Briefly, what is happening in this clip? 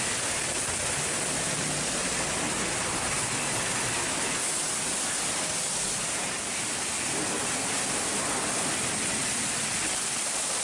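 Mark VII ChoiceWash XT rollover car wash running its wash cycle: water spraying and spinning red cloth brushes scrubbing a car, a steady rushing hiss.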